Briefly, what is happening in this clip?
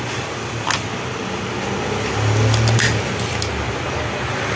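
Desoldering an optocoupler from an LED TV main board.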